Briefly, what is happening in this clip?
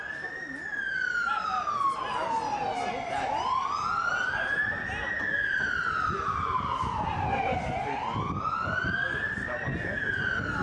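Emergency vehicle siren on a slow wail.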